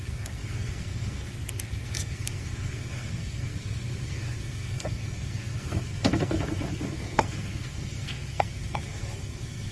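Steady low background hum with a few faint clicks, and a short rustle of handling noise about five and a half seconds in.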